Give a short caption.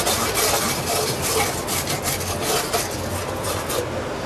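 Toothbrush scrubbing the solder side of a receiver's circuit board with rosin dissolved in thinner, a quick rasping back-and-forth scrub.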